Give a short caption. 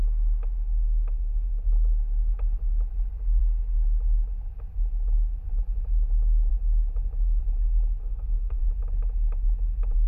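Mercedes-Benz ML350 BlueTec SUV driving on a rough dirt track, heard from a camera mounted on its hood: a steady deep rumble.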